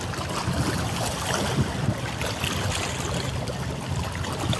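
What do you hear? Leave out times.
Harbour water sloshing and splashing, over a low steady rumble from a boat on the water.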